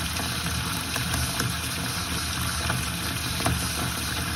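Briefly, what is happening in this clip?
Water running from a tap in a steady stream into a glass bowl already full of water, giving an even, continuous splashing.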